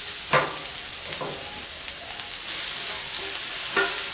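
Potatoes sizzling in butter on a hot Blackstone flat-top griddle, a steady hiss, with three short scrapes of a metal spatula on the steel plate about half a second, a second and a half and four seconds in.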